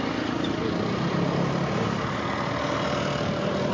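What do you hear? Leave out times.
Steady motor-vehicle noise.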